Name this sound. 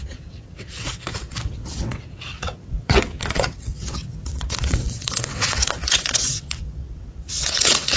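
booster pack wrapper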